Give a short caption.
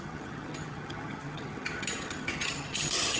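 Scattered light clicks, taps and clinks of a granite-finish kitchen faucet and its parts being handled and set down on a glass countertop.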